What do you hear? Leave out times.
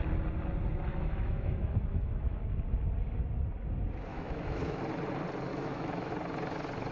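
Large helicopter hovering overhead, its rotor and turbine engines running steadily with a low drone.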